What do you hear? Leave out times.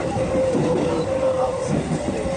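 JR 221 series electric train running along the track, heard from inside the driver's cab.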